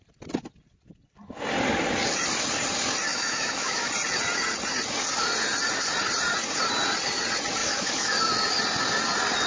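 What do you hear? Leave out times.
Angle grinder grinding a raised weld bead off a steel plate.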